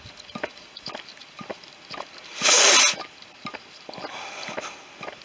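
Footsteps walking at an easy pace on a lane, about two steps a second. About two and a half seconds in, a short, loud rush of hissing noise cuts across them for half a second.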